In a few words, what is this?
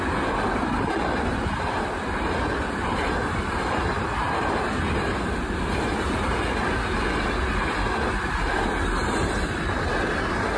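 freight train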